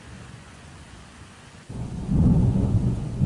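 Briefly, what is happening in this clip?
Thunder over steady rain.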